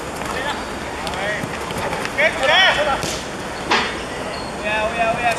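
Football players shouting to each other on the pitch, with one sharp thud of the ball being kicked about three seconds in, over steady open-air noise.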